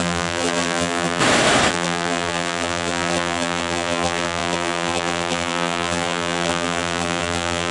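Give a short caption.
Heavy rain pouring down, a steady dense hiss of water.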